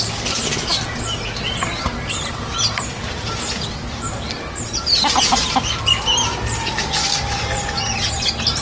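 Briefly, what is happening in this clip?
Chickens clucking now and then while small wild birds chirp busily around them.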